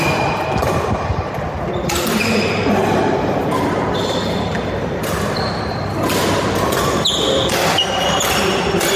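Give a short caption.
Badminton rally: sharp racket strikes on the shuttlecock and short shoe squeaks on the court mat, echoing in a large hall, with voices in the background.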